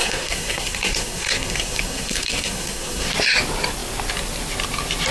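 Mylar streamer crinkling and rustling in the hands as it is rolled up and pushed into a model rocket's body tube, with many light ticks and a louder crinkle about three and a half seconds in.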